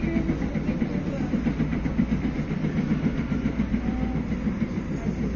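TE-90 light rail train running along the track, a steady low rumble.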